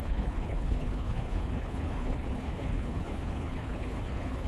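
Steady low rumble of wind on the microphone and tyre noise from a bicycle rolling along a paved road.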